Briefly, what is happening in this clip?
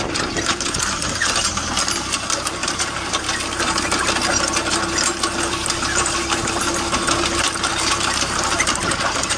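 Skid steer engine running the Bobcat LT313 trencher attachment, with a steady mechanical clatter.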